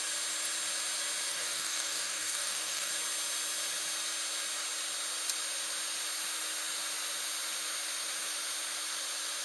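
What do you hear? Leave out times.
Silca 007-A portable key duplicating machine running steadily, its electric motor and cutter wheel spinning with a constant hum and hiss.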